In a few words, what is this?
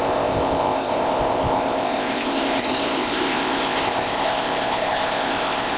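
propane burner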